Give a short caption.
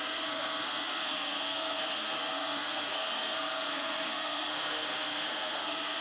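Epilog Mini 24 CO2 laser cutter running while it cuts 3 mm wood: a steady rushing hiss of moving air, with faint whining tones that change as the laser head travels over the sheet.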